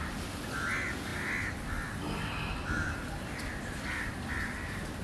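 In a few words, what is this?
crow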